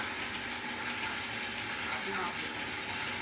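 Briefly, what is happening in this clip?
Lathe running steadily while its boring tool cuts into the inside of a turning tamarind-wood block, a continuous mechanical whirring of the drive with the noise of the cut.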